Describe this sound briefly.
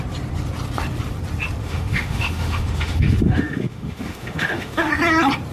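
Two small puppies play-fighting, giving short high yips and whining play noises in three bouts.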